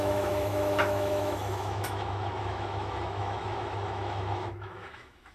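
Front-loading washing machine turning its drum with a puffer jacket inside: a steady motor hum with a low drone and higher steady tones, two light clicks, then the drum winds down and stops about four and a half seconds in, the pause of a wash tumble before it reverses.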